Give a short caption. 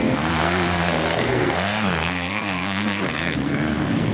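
Several motocross dirt bikes racing round a dirt track, their engines revving and easing off so that the pitch rises and falls again and again, with more than one engine heard at once.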